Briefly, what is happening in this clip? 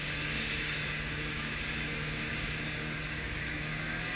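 Arctic Cat snowmobile running at a steady cruising speed. Its engine note holds steady with a few brief rises and dips in pitch, under a constant mechanical clatter.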